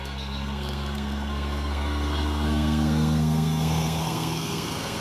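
Heavy truck's diesel engine running as it drives past close by pulling a lowboy trailer, growing louder to a peak about three seconds in and then fading.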